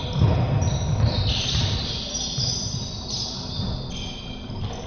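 Basketball scrimmage in a gym: a ball bouncing on the hardwood court, with short high sneaker squeaks.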